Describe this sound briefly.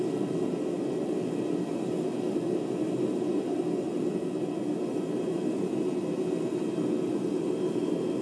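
Propane furnace burner running with forced air from a hair dryer blowing into the burner tube.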